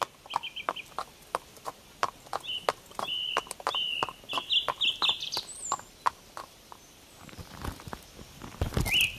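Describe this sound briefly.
Small birds chirping in short repeated phrases.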